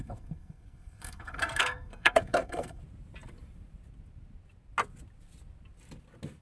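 Handling noises at a small gasoline boat engine: a run of clattering knocks and clicks about one to two and a half seconds in, then a few single taps, as the fuel tank is opened and a plastic fuel container is handled for refuelling.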